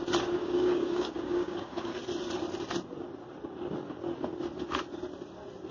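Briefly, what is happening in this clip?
Hands squeezing and crumbling wet, gritty cement paste in a tub of water: crackly, gritty squishing with scattered sharp clicks.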